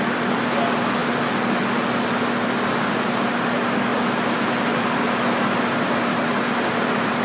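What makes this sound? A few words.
factory machinery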